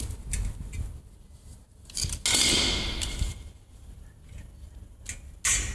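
Cordless drill run in short bursts about two and a half and five and a half seconds in, the first fading as it spins down, then held running steadily just before the end while drilling at a bracket on a steel channel.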